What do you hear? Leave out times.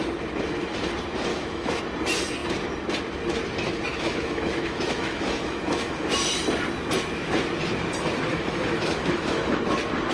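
VIA #1's fluted stainless-steel passenger cars rolling slowly by on the siding: a steady clatter of wheels on rail.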